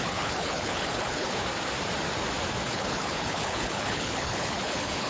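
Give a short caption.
Mountain river water rushing over rocks and down a small cascade: a steady, unbroken rush.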